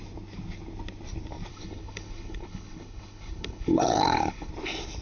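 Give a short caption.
Plastic bucket carried by its handle, giving a low handling rumble and faint rustles inside the bucket.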